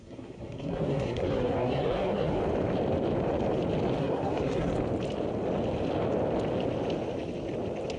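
Downhill mountain bike (Devinci Wilson) rolling down a gravel singletrack, heard through an action camera's microphone. Wind rushes over the microphone, building over the first second as the bike picks up speed, and the tyres and frame give scattered clicks and knocks over the loose stones.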